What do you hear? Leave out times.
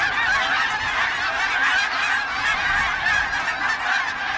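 A large flock of snow geese calling overhead: a dense, continuous high-pitched yelping and honking.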